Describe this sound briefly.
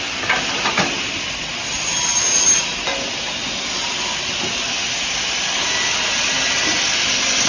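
Automatic two-head cutting and drilling machine for wood running through its cycle, sawing timber over a steady hiss.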